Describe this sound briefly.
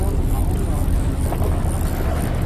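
A boat's engine running steadily, a low even hum, with voices now and then.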